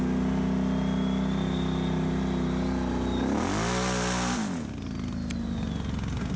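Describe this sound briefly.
2017 Can-Am Outlander XMR 1000 ATV's V-twin engine with a Big Gun aftermarket exhaust, heard close up from the quad itself, revving up and down over and over as it is ridden.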